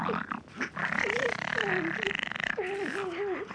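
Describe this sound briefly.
Wild animal vocalizations: a long run of short calls that waver up and down in pitch, mixed with rough, noisy sounds.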